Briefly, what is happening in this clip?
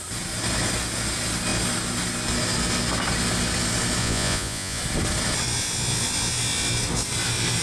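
Workshop machinery running steadily: a continuous motor hum with a hiss over it.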